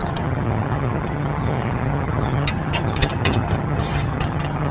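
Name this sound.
mower blade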